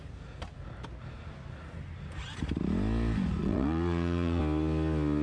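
Honda CRF250RX dirt bike's single-cylinder four-stroke engine on a trail: quiet at first, with a couple of sharp clicks about half a second in, then about two and a half seconds in it revs up hard, dips for a moment and pulls on at steady high revs.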